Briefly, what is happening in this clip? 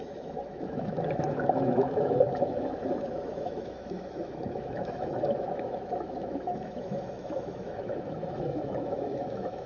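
Muffled underwater sound of scuba diving, heard through an underwater camera housing: steady bubbling and gurgling from the divers' regulator exhalations.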